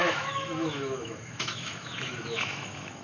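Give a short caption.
Rooster crowing.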